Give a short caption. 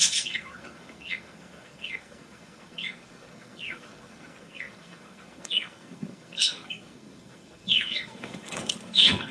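A dog sniffing and snuffling at a guinea pig, nose pressed close.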